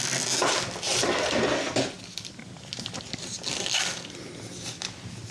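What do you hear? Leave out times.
Clear plastic shrink-wrap being slit and torn off a large hardcover book, crinkling and tearing in several separate bursts with quieter pauses between.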